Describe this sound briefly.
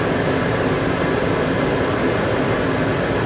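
Steady machine noise, an even whirring hum that runs unchanged with no breaks or knocks.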